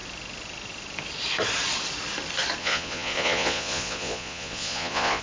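Thick pages of a large photobook being turned and smoothed by hand: a sharp paper crackle about one and a half seconds in, then scattered rustles of paper and fingers sliding on it, with another burst of rustling near the end.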